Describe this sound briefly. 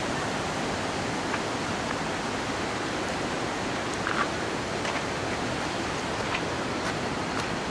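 Steady hiss of rain falling on dense tropical foliage.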